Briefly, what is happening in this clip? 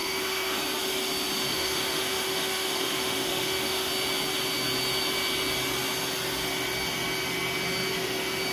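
iRobot Roomba s9 robot vacuum cleaning high-pile carpet.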